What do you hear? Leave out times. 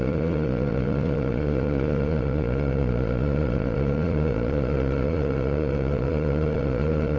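BMW R 1250 GS Adventure's boxer-twin engine running steadily at low road speed, its pitch shifting slightly a couple of times.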